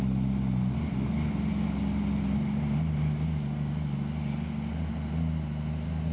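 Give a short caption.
Diesel engine of a pulling truck running hard under load, its pitch mostly steady with dips.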